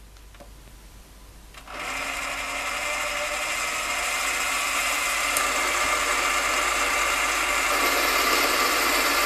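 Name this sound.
lathe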